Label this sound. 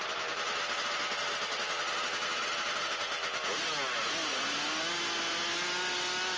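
motorcycle engine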